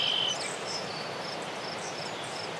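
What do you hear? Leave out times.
Meadow ambience: insects trilling steadily in a fine, high, even pulse.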